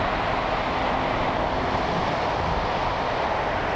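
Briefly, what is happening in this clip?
Boeing 747-8 jet engines at takeoff thrust during the takeoff roll and lift-off: a steady, loud rush of jet noise.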